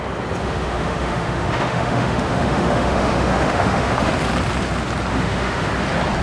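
A car driving slowly closer: steady engine and tyre noise that grows louder toward the middle, then eases slightly.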